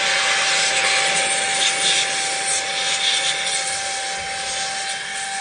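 Brigii M1 handheld vacuum running in air-blower mode, blowing dust out of a desktop computer case. Its motor holds one steady whine over a hiss of rushing air.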